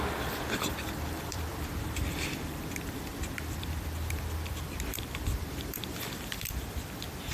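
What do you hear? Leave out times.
A utility knife blade slicing and scraping into the hard flesh of a Euphorbia acrurensis stem, trimming the cut surface, which is very hard to cut.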